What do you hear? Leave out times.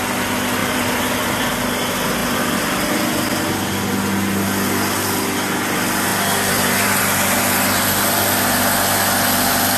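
Log lathe milling a round notch into a log: its electric cutter motor hums steadily under the dense hiss of the cutter chipping wood.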